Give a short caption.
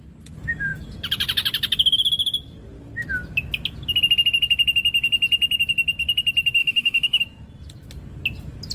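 Ashy drongo singing loudly.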